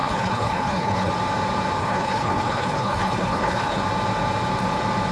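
Steady whir of a fan or ventilation unit with a faint constant whine and a low hum, unchanging throughout.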